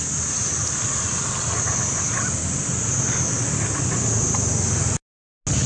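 Steady outdoor background noise, a low rumble under a high steady hiss, broken by about half a second of dead silence near the end.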